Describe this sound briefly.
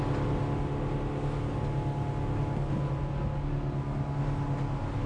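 A fishing boat's engine running steadily at cruising speed, with water rushing along the hull.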